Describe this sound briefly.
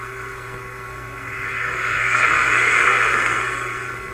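Seaside ambience.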